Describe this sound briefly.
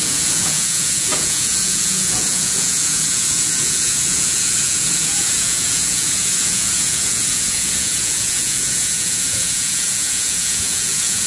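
Blow molding machine running, making plastic wet-wipe canisters: a steady loud hiss of air and machinery, with a few faint knocks from the machine spread through it.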